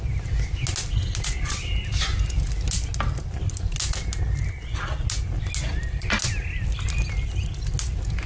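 Scattered sharp clicks and taps of a plate, cake board and spatula being handled while a cake is assembled, over a low steady hum.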